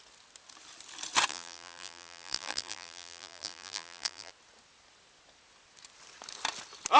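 Rustling of dry brush and scattered light clicks as a bipod-mounted belt-fed machine gun is handled, then a man's loud yell in the last second.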